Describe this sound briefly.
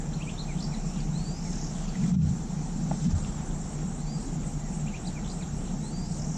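Insects droning steadily at a high pitch.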